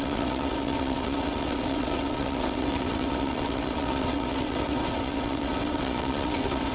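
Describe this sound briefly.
Siemens Siwamat iQ washing machine in its spin, the drum turning at high speed with a steady motor whine.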